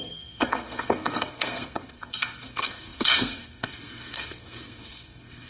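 Metal clicks and clinks of an aftermarket motorcycle footpeg and its pivot pin being handled and fitted to the bike's footpeg mount, without the return spring. The sharpest knock comes a little over two and a half seconds in.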